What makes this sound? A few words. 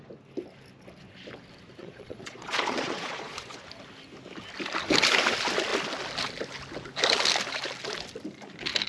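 fish splashing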